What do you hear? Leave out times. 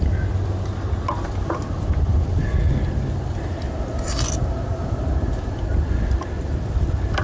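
Steady low rumble of wind on the microphone.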